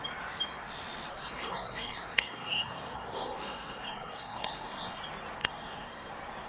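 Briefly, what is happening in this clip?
Small songbirds chirping in quick high-pitched bursts.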